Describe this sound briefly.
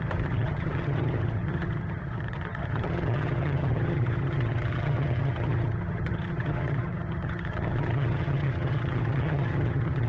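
Quad bike (ATV) engine running under way.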